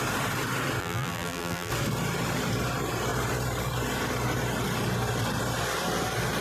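Car driving on a wet road, heard from inside the cabin: a steady mix of engine hum and tyre noise.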